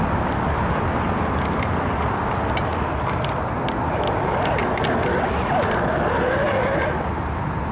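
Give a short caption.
Electric motor and gearbox of a radio-controlled scale Land Rover crawler running steadily as it drives over leaf-covered dirt, with scattered small clicks and crackles from the tyres on leaves and twigs.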